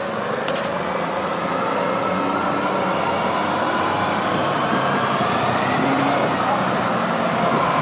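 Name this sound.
motorcycle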